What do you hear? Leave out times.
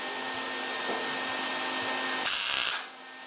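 MIG welder laying short stitch welds along the seam of a steel fender patch panel.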